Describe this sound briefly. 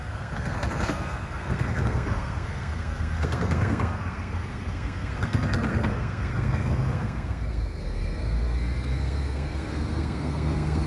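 Steady low engine drone of motor vehicles.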